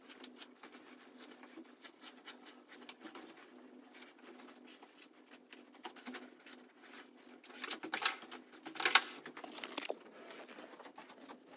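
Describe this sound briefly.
A rapid, irregular patter of small clicks and rustles.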